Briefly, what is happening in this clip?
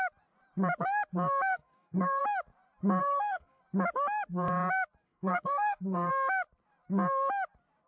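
Hand-blown goose call calling to passing geese.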